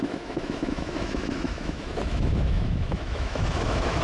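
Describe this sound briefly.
Wind rushing over the camera microphone and a snowboard's base and edges scraping across groomed snow while riding downhill.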